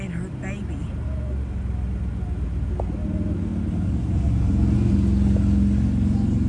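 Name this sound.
car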